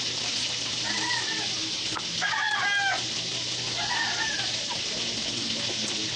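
Chickens calling four times in short calls that fall in pitch, the loudest about two and a half seconds in. There is a single sharp tap just before it, and a faint steady hum underneath.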